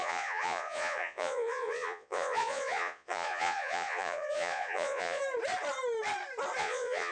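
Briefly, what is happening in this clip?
Two Siberian huskies howling and yowling back and forth in the breed's 'talking' manner: a loud, near-continuous run of wavering calls that bend up and down in pitch, broken by short gaps.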